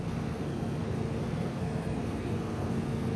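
Steady background machine hum with a faint low tone and an even hiss; no distinct tool or impact sounds.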